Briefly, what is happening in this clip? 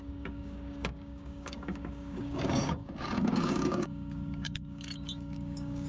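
A tow truck running with a steady hum while a steel winch chain and hook rattle and clink as they are handled.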